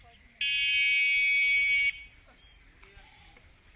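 A loud, steady buzzing tone that holds one pitch, starting about half a second in and cutting off suddenly after about a second and a half.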